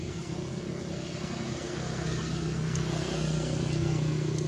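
A motorbike engine passing on the road, a steady hum that grows louder over the first four seconds and eases off at the very end.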